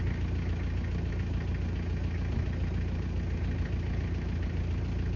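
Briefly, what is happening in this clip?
Off-road Mitsubishi Pajero MKII's engine idling at low revs as it crawls slowly downhill, a steady low engine sound that barely changes.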